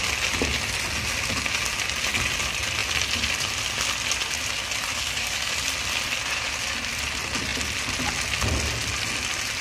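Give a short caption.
Spaghetti and diced pancetta sizzling in a frying pan, a steady hiss, with a few soft knocks as wooden spatulas toss the pasta.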